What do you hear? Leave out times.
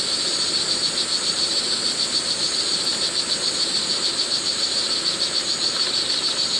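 Male red-throated frog calling for a mate: a rapid, even train of high-pitched buzzy pulses repeating without a break.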